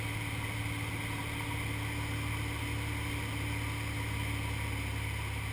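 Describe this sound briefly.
Steady drone of a small single-engine plane's piston engine and propeller, heard inside the cabin in flight.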